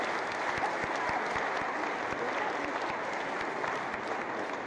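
Audience clapping steadily, starting to die away near the end.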